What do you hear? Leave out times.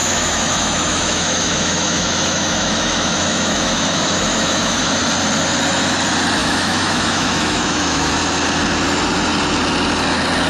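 Diesel engine of a forestry forwarder running hard while the machine works through deep mud, a loud, steady drone.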